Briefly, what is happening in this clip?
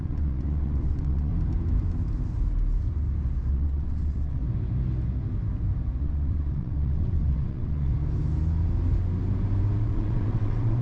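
Mazda Roadster (ND MX-5) four-cylinder engine driving a winding mountain road, its pitch rising several times as it accelerates out of bends and dropping back between, over steady road and wind noise in the open cockpit.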